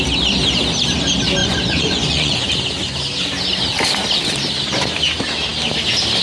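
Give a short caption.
A large flock of Cambodian native chicks peeping together, many short high chirps overlapping without a break.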